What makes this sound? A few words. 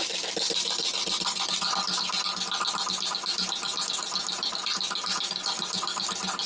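wind-up toy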